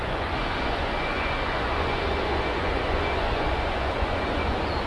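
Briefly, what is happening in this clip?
Boeing 757 airliner's jet engines running.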